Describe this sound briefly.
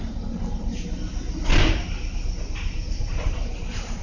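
Steady low rumble and hum inside the car of a Meitetsu 3500-series electric train.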